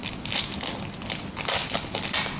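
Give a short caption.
Foil trading-card pack being torn open and its wrapper crinkled in the hands.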